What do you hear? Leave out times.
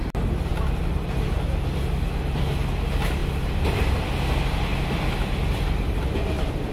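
Cabin noise of a KiHa 47 diesel railcar: a steady diesel engine drone over rumbling running noise.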